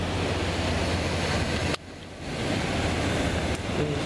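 Steady wind noise buffeting the microphone over open sea, with a low rumble; it breaks off sharply and dips for a moment about two seconds in, then resumes.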